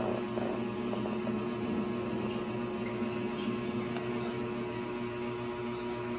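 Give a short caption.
A steady electrical hum.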